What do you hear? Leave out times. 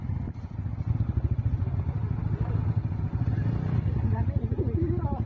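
Motorcycle engines running steadily at low revs while the bikes are taken slowly up a steep, rutted dirt trail. Men's voices call out over the engines several times.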